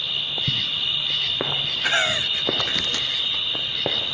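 A steady, high chorus of night insects, with distant firework pops about once a second and a brief falling tone near the middle.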